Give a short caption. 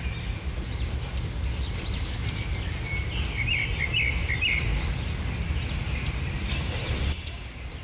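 Birds chirping in short, repeated bursts over faint outdoor ambience.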